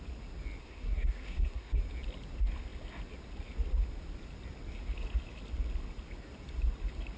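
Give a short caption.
Irregular low bumps and buffeting on a GoPro camera's microphone, over a faint steady rush of a shallow river.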